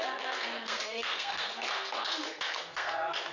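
A small audience applauding, many quick irregular claps, with voices talking over the clapping as a talk ends.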